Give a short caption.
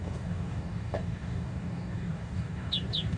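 Ducklings peeping.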